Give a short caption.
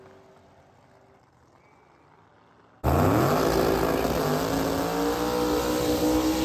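Drag cars at full throttle.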